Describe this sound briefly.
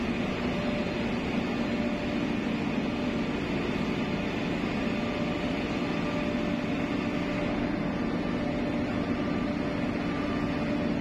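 Steady drone of a ship's machinery on an enclosed ferry vehicle deck.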